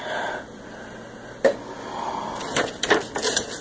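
Paper and cardboard being handled as items are taken out of a cardboard subscription box: soft rustling, one sharp click about one and a half seconds in, and a few quick knocks and rustles near the end.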